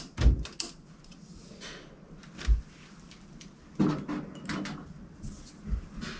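Handling noise in a cupboard: a quick run of sharp knocks and clicks, then a few more scattered knocks of objects and wood being moved.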